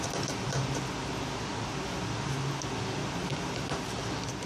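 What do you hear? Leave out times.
Light, sharp clicks and taps of tiny metal screws and a precision screwdriver against an iPhone 5's frame, as the small screws are taken out and set down.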